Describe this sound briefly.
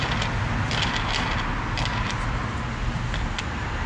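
Scattered light clicks and rattles of a crossbar dent puller being handled: its bridge is set over a glued pulling tab and the knob is turned to draw it up. A steady low hum runs underneath.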